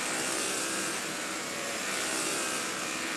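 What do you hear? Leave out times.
Electric dog grooming clippers running while trimming fur on a Brittany spaniel's ear.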